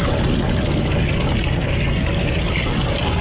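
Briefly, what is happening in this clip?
Steady splashing of a stream of water pouring from a boat's hull discharge outlet into the sea alongside, over a low rumble.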